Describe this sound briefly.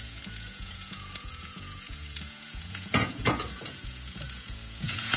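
Chopped onion and red pepper sizzling in hot olive oil in a stainless steel saucepan, stirred with a spatula.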